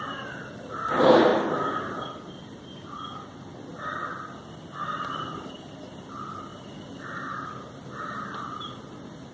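Indian grey hornbill giving short, repeated calls, roughly one a second, with one louder, rougher call about a second in.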